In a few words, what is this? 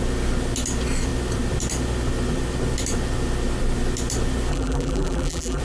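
computer mouse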